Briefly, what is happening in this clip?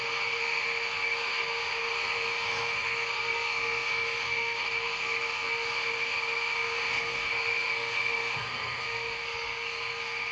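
Electric Eel drum-type drain-cleaning machine running, its motor turning the cable drum as the snake cable feeds into a cast-iron sewer clean-out.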